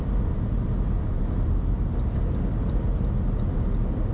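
Steady low rumble of road and engine noise heard from inside a car cruising at highway speed, around 110 km/h.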